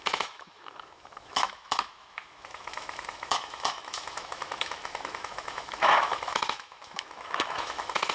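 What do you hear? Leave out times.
Tippmann X7 Phenom paintball marker firing about a dozen short strings of two to five quick shots, with pauses between.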